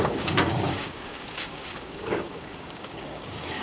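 A crowd of raccoons eating on a wooden deck: scattered small clicks and crunches of food pieces, busiest in the first second, then fainter.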